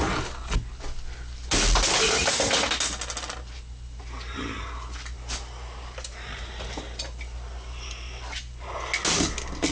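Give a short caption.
Broken plastic alarm clock being pulled apart on a workbench: plastic cracking and small parts clattering and clinking in irregular knocks.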